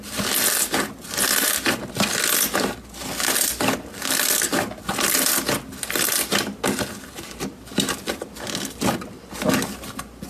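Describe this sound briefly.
Soft pink slime pressed, squished and folded by hand in a plastic tray, giving irregular sharp pops and crackles as air pockets burst.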